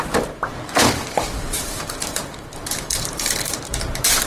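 Handling noise from a cardboard hobby box, with a sharp knock about a second in. Then a foil trading-card pack wrapper crinkles as it is torn open by hand.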